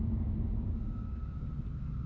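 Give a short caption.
Cabin noise of a Tokaido Shinkansen bullet train running at speed.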